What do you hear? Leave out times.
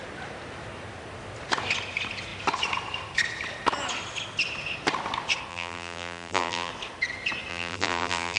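Tennis ball being struck by rackets and bouncing on a hard court.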